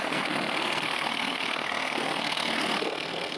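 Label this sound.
aircraft engine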